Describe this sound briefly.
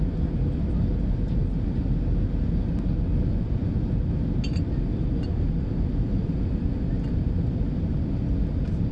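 Steady cabin noise of a jet airliner on its landing approach, heard from a window seat beside the engine: a loud, even low rumble of engine and airflow with a faint steady hum over it.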